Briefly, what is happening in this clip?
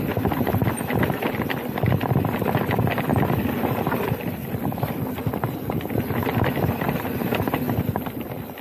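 Specialized Turbo Levo e-mountain bike riding fast down a dirt singletrack.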